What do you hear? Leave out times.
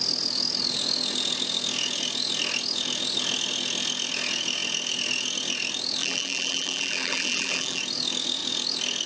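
Metal lathe turning down a brass hex bar, the cut giving a high, wavering whine over the running machine.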